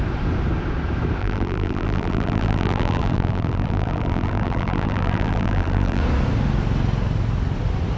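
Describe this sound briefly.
City street ambience: a steady rumble of traffic, with vehicles swelling louder as they pass now and then.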